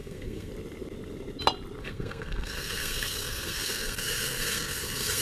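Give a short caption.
Hot lard-and-flour roux with paprika sizzling as it is poured from a small pan into a cast-iron pot of boiling stew.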